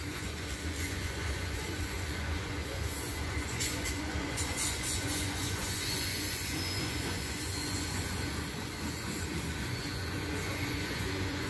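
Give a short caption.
Loaded coal hopper cars of a long freight train rolling past on steel wheels: a steady low rumble of wheels on rail, with a thin steady squeal from the wheels.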